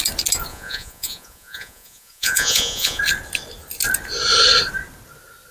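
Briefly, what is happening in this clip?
Scattered light clicks and ticks of a jumper wire and its clip being handled and fitted at a tractor's ignition wiring.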